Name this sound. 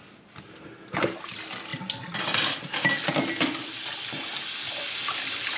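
running water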